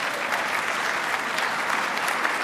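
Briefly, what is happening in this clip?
An audience applauding.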